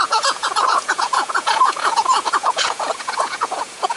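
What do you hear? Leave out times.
Chukar partridge calling.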